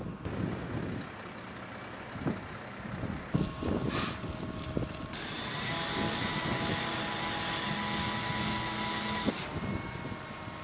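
Truck-mounted concrete pump's engine running, with construction-site machine noise. The sound changes abruptly a few times, and a steady high whine sits over it from about halfway through until near the end.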